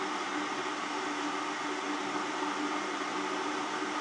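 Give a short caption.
Breville rapid-boil glass electric kettle of just under 3000 watts heating water toward the boil: a steady rushing hiss that slowly grows louder.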